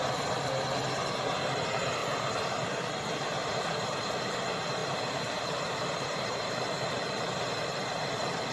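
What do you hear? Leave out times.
Gas brazing torch burning steadily at a copper refrigeration pipe, a continuous rushing flame noise with a thin steady high whistle.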